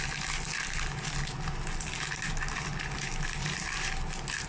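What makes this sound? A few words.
plastic bag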